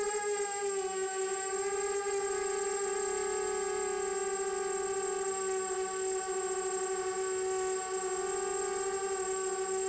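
Motors and propellers of a 250-size FPV racing quadcopter whining steadily, recorded close up by its onboard camera; the pitch jumps up at the very start as the throttle is raised, then holds with small wavers. A thin high-pitched whistle sits above it throughout.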